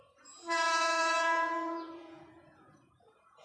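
An Indian Railways train's horn: one long steady blast about half a second in, held for over a second and then fading away.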